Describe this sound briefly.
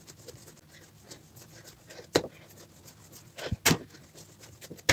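Börek dough being kneaded by hand on a granite countertop: faint, irregular soft thumps and pressing sounds.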